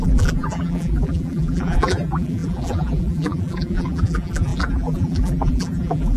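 Freshly caught small fish dropping onto a boat's floor and flapping, making scattered light taps and slaps, over a steady low rumble.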